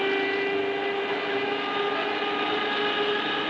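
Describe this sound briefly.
Tobu 5050 series electric train's nose-suspended traction motors and gears whining, the whine rising steadily in pitch as the train gathers speed under resistance control.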